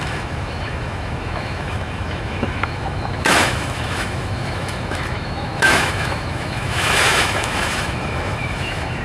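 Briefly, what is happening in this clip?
Curved billhook chopping at tree branches.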